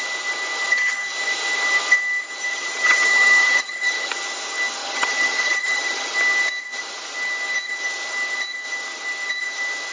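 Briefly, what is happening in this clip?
Table saw cutting box-joint slots in a pine board.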